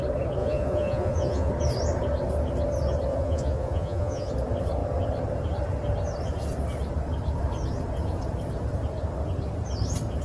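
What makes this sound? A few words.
bird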